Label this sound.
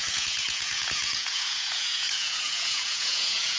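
toy motor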